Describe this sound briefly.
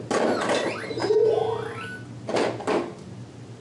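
Plastic toy blocks clacking and knocking irregularly as a baby handles them, with a few brief baby vocal sounds in between.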